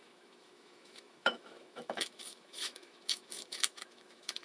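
Garlic cloves being peeled with a kitchen knife on a wooden cutting board: a run of sharp taps and clicks of the blade against the board and cloves, starting about a second in.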